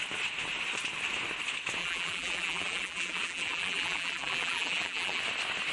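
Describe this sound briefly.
Hailstones and heavy rain pelting down in a dense, steady clatter of fine ticks.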